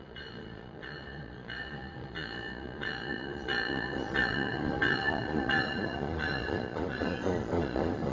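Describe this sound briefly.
NJ Transit MultiLevel commuter train pulling into the station.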